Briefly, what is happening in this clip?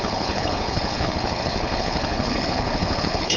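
Wire whisk stirring curdling milk in a metal pot.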